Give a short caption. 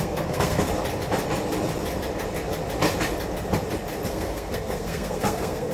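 A train running on rails.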